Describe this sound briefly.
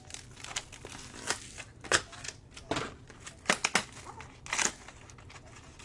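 Plastic shrink wrap crinkling and tearing, with cardboard hobby boxes being handled and set down, as sealed boxes of trading cards are unwrapped and opened. The sounds come as many short, irregular crackles and taps.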